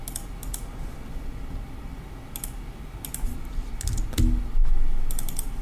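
Scattered clicks from a computer mouse and keyboard during desktop editing, coming in small clusters of two or three. A louder low thump comes about four and a half seconds in.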